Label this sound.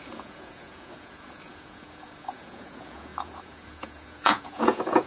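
loudspeaker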